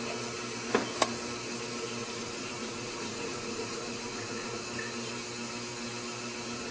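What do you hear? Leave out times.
Steady electrical hum over a low hiss.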